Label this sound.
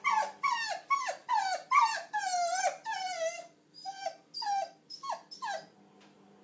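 dog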